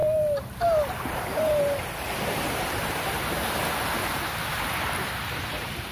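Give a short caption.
Small wave washing up a sandy beach and drawing back.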